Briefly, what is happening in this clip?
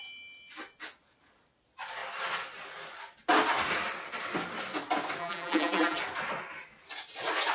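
Irregular scraping and knocking as concrete is worked out of a stopped concrete mixer's steel drum.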